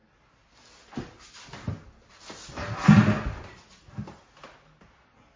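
A string of knocks, bumps and rustling as a person moves about and crouches into an open kitchen sink cabinet, with the loudest thump a little past the middle.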